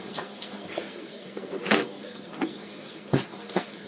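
Scattered light clicks and knocks of plastic Nerf blasters being handled, the clearest about two seconds in and again just past three seconds.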